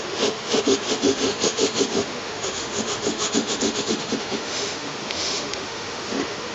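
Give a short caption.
Graphite pencil scratching on drawing paper in quick back-and-forth strokes while an eye outline is traced and darkened. The strokes come in several short runs, with pauses between.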